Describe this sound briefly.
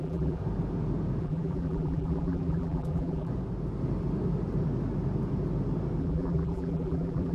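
Steady cabin drone of an Airbus A330-300 airliner in flight: engine and airflow noise heard from inside the passenger cabin, a low, even rumble.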